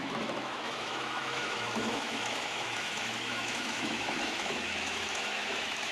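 H0-scale model ÖBB Railjet running past close by: a steady rolling rush of metal wheels on the rails, with a few light clicks scattered through it.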